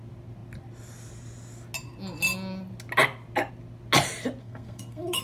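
Two people eating instant noodles: slurping and a fork clinking against a bowl in a string of short sharp sounds, starting about one and a half seconds in, with a brief vocal sound among them. Before that there is only a low steady hum.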